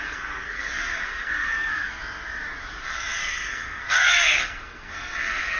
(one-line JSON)
{"title": "Kelmė, Lithuania, local crows", "date": "2019-06-12 12:30:00", "description": "every town has its local crows gathering....", "latitude": "55.64", "longitude": "22.94", "altitude": "121", "timezone": "Europe/Vilnius"}